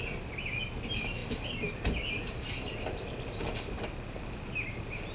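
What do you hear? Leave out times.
Small songbirds chirping and twittering in short phrases throughout, over a steady outdoor hush, with a few sharp taps as paper is folded and creased on a wooden tabletop.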